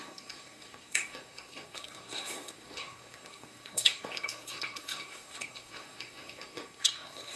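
Metal spoon clinking and scraping against a glass bowl of soup as it stirs and scoops, several clinks ringing briefly, with a quick cluster of the loudest clinks near the end.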